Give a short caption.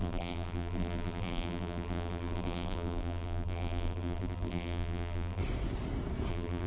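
Wind buffeting the microphone of a bicycle-mounted camera moving at about 20 mph: a steady, loud, low rumble.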